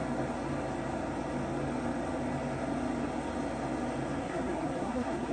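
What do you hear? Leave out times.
Steady low hum under an even hiss, with no change or sudden sound.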